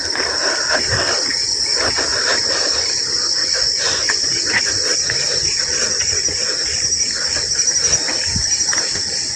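Steady, high-pitched chorus of night insects, such as crickets, with faint footsteps on a dirt path.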